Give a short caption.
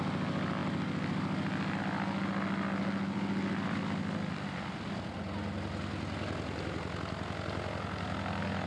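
Radial engine of a Nakajima B5N2 'Kate' replica, built from BT-13 and AT-6 airframes, running with its propeller turning.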